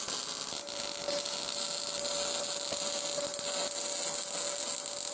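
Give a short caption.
Wire-feed (MIG) welding arc hissing and crackling steadily as steel grill rods are welded, with scattered spatter pops and a steady hum underneath.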